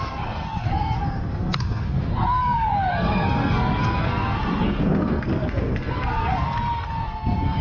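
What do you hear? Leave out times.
Girls' voices calling and chanting across a softball field, high-pitched and often held, over a steady low rumble.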